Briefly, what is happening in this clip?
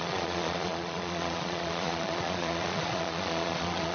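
Twin turboprop engines and propellers of a BAe Jetstream 31, heard from inside the cabin, running as a steady drone with several held tones.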